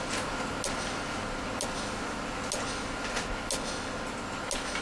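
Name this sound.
clock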